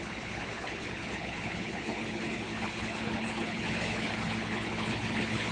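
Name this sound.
thresher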